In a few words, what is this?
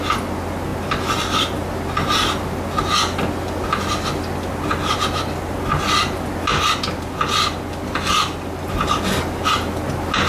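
kitchen utensils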